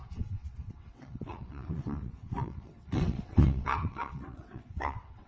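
Dogs barking and whining, short barks at uneven intervals, loudest about three to four seconds in and again near five seconds.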